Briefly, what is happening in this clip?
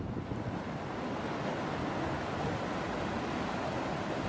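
Waterfall rushing over rocky rapids, a loud, steady rush of water.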